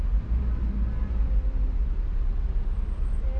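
Steady low rumble of a taxi's engine and the surrounding city traffic, heard from inside the cab through an open window.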